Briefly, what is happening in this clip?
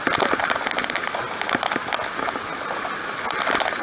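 Bicycle rattling as it rolls over a block-paved street.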